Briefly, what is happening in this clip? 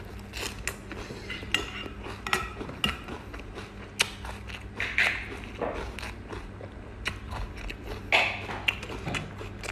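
Close-miked mouth sounds of a person eating lettuce-wrapped raw oysters in fermented fish sauce: crisp crunches of fresh lettuce and chewing, coming as irregular clicks and crunches.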